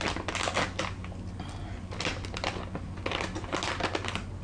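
Crinkling plastic wrapper of a Maltesers bag as it is opened and rummaged in by hand, in irregular clusters of sharp crackles.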